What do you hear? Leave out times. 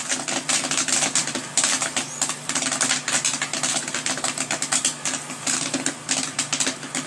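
Popcorn popping rapidly in a commercial kettle popper: a dense crackle of pops over the steady hum of the machine.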